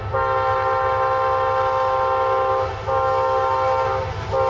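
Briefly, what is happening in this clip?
Horn of an approaching Amtrak GE P42DC diesel locomotive sounding a long series of blasts, mostly long with a few short ones, a steady chord of several notes. The low rumble of the train builds underneath as it draws near.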